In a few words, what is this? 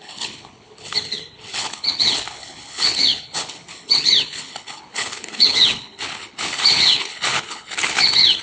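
footsteps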